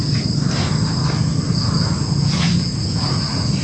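Insects trilling steadily at a high pitch over a low background rumble.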